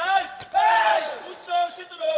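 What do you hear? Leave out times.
Excited men's cries of 'oh!', several rising-and-falling shouts in quick succession.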